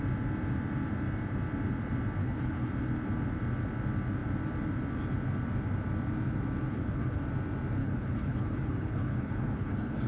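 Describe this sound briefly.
Cabin noise of an Airbus A350-900 in climb, heard from a window seat beside the wing: its Rolls-Royce Trent XWB turbofan runs steadily under climb thrust, a dense low rumble with several steady whining fan tones over it.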